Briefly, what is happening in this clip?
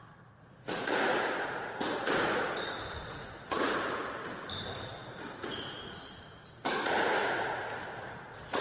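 Squash rally.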